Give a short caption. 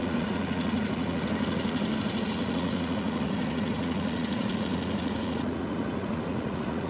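Three EMD four-axle Geep diesel locomotives with EMD 645 engines working hard under load, lugging a heavy train up a stiff grade: a loud, steady engine drone with the rumble of the train rolling along behind.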